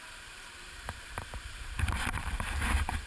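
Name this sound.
climbing gear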